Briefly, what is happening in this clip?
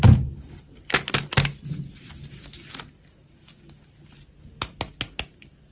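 Kinder Joy egg being unwrapped by hand: its foil wrapper crinkles and tears in short bursts, with small clicks and taps as the plastic capsule is handled and its seal peeled back.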